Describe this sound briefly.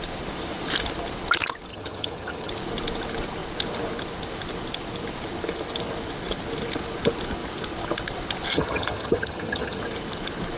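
Underwater sound picked up by a submerged camera: a faint steady hiss with scattered clicks and crackles.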